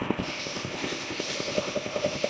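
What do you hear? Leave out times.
Engine-driven homemade circular saw bench running steadily, its large blade ripping waru wood into strips. The cutting noise swells and eases over the engine's steady note as each board is fed through.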